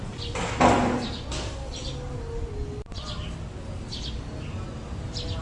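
Birds chirping: a handful of short, high, falling calls a second or two apart over a steady low background hum. A loud burst of noise comes about half a second in, and another follows a brief dropout about two and a half seconds in.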